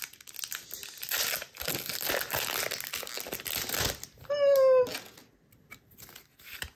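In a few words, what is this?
foil wrapper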